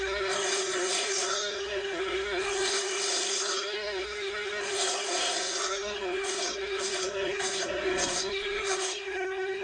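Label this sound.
miter saw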